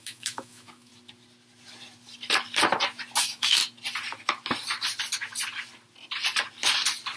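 Rustling, scraping and clicking of a picture book being handled and picked up, in short irregular bursts.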